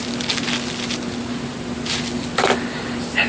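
Bubble wrap and small plastic specimen boxes being handled: faint crinkling and rustling, with one sharp plastic click about two seconds in. A steady low hum runs underneath.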